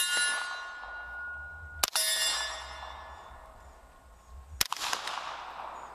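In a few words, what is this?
gunshot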